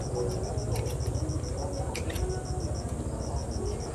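An insect chirping steadily in rapid, even high-pitched pulses, with a single sharp snip of pruning shears cutting a dragon fruit's stem about two seconds in.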